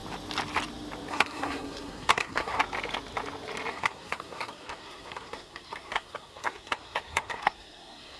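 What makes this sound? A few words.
puppies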